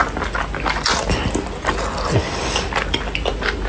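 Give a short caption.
Close-up eating sounds: spicy instant ramen noodles slurped and chewed, with wooden chopsticks clicking against the bowl.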